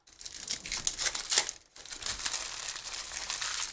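Foil trading-card pack wrappers crinkling while packs and cards are handled, in irregular crackles with a brief pause about two seconds in.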